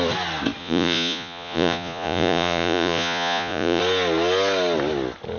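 Two-stroke enduro motorcycle engine revved in repeated throttle bursts as the bike climbs over rocks. Its pitch rises and falls about once a second, with a brief drop-off about a second in and again near the end.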